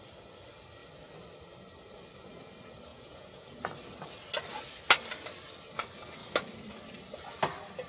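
Onions and jjapaghetti sauce frying in oil in a deep pot on a camp stove, a steady sizzle, with several sharp clinks of a utensil against the pot from about three and a half seconds in as it is stirred.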